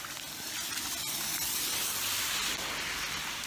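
Steady rain falling, with faint ticks of drops and a broad hiss that swells and fades around the middle.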